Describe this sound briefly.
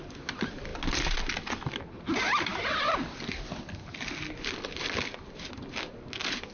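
Rustling, crinkling and light knocks of luggage being handled: a bag rummaged through.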